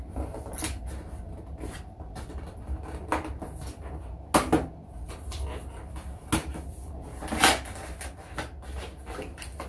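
A cardboard gaming-mouse box being handled and pried open: scattered clicks, taps and knocks of card and packaging, the sharpest about four and a half and seven and a half seconds in.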